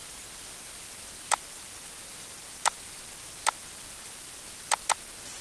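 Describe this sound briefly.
Computer mouse button clicking over near silence: eleven sharp single clicks spread out, three of them quick double-clicks.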